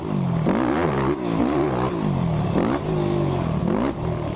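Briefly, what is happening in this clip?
Yamaha race quad's engine, heard from the rider's helmet camera, revving hard and backing off again and again around a motocross track.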